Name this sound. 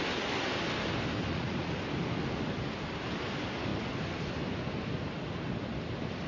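ocean surf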